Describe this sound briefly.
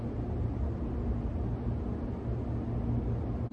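N700 series Shinkansen rolling slowly along the platform as it pulls in: a steady rushing run noise with a low steady hum.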